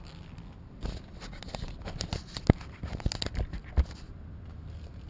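Glossy PVC raincoat crinkling and rustling as it is pulled on and adjusted, with a flurry of sharp clicks and knocks from about a half to three and a half seconds in.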